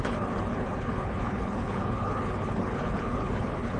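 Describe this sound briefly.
Diesel engine of heavy construction equipment running steadily.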